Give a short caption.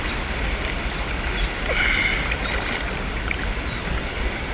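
Sea water lapping and splashing gently around a plastic sit-on-top kayak and its paddle, with faint scattered drips, over a steady low rumble.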